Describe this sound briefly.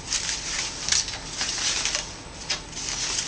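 Ribbon rustling and crinkling as hands fold and pinch it into bow loops, in many short, irregular rustles.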